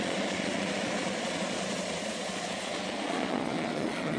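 A pack of modified four-stroke 125 cc underbone race motorcycles running at high revs together, heard as one loud, steady, blended engine drone.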